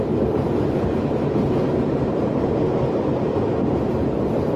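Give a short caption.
MTA R62 subway train running on the rails with a steady heavy rumble.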